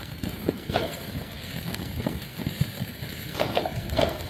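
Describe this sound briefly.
TNT ground fountain firework burning: a steady hiss of spraying sparks, dotted with scattered crackles and pops.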